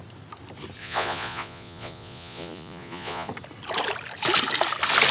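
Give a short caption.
A hooked smallmouth bass thrashing and splashing at the water's surface in several bursts.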